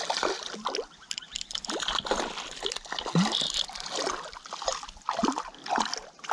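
Irregular splashing and sloshing in shallow water as a freshly caught tiger trout is handled and released, mixed with a jacket sleeve rubbing over the microphone. The splashing gets louder near the end.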